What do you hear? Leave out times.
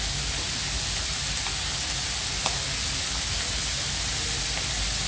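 Shellfish, chillies and shallots sizzling in a wok over a gas flame: a steady frying hiss.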